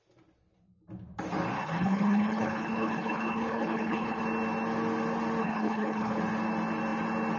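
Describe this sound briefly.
Electric mixer grinder with a small steel chutney jar grinding beetroot pieces in water, run in three bursts. Each run starts with a rising whine that settles into a steady hum and winds down when switched off.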